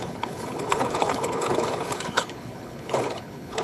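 Sewing machine running, stitching over strands of yarn fed through a yarn couching foot.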